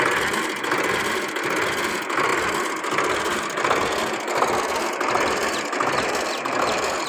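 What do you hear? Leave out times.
1978 Belarus tractor's four-cylinder diesel engine running steadily.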